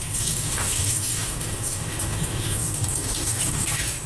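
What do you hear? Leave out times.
Water running from a kitchen tap into a sink.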